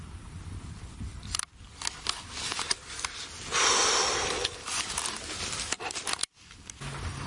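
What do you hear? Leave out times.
Handling noise from a handheld camera being moved: scattered clicks and scrapes.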